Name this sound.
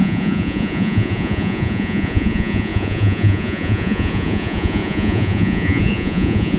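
train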